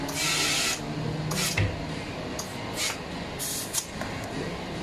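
Short bursts of compressed air hissing from a pneumatic tool at a car's wheel: one of over half a second near the start, then four briefer blasts. A dull knock sounds about two seconds in.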